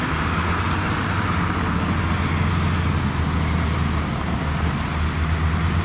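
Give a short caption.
Diesel engine of a Shantui SD16L crawler bulldozer running steadily under load as it pushes dirt: a constant low engine hum under a broad mechanical noise.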